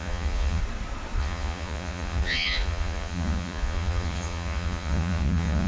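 Steady low background rumble, with one short high-pitched chirp about two and a half seconds in.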